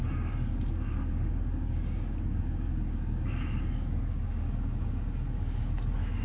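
Steady low hum of a vehicle engine idling, heard from inside the cab, with a few faint clicks and rustles of hands pulling a burger apart over a paper plate.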